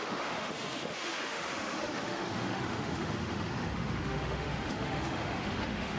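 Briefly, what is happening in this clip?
Steady roadside traffic noise.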